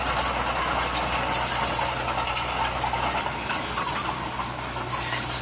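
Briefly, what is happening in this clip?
Heavy diesel machinery running steadily with a low engine hum.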